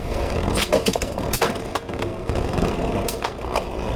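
Beyblade Burst tops spinning in a clear plastic stadium: a steady whirring rumble of their tips running on the plastic floor, with a few sharp plastic clacks as the tops hit.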